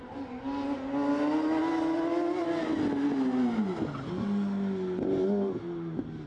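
A Suzuki autoslalom car's high-revving ZX-12R motorcycle inline-four, run hard through the course: its pitch climbs for about three seconds, drops sharply as the throttle comes off, then runs at lower revs with short dips and blips through the turns.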